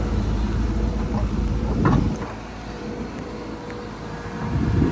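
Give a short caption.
Hitachi Zaxis 130 excavator's diesel engine running under load while the machine travels and works its boom, with frequent clanks and knocks from the steel tracks and the arm.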